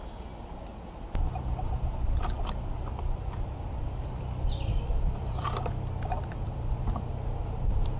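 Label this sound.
squirrel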